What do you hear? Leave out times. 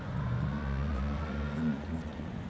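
Street traffic: a minibus and cars driving past on an asphalt road, engines and tyres swelling and fading as each vehicle passes.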